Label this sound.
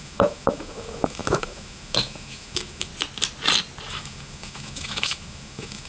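handling noise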